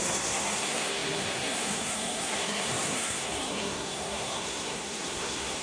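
Garden-hose spray nozzle spraying a steady hiss of water onto a car's body panels, easing off a little about three and a half seconds in.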